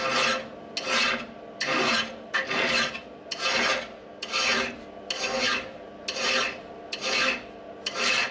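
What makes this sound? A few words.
file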